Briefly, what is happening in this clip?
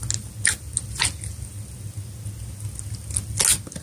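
Fingers squishing and poking thick white slime in a plastic tub, giving a few scattered sticky clicks and pops.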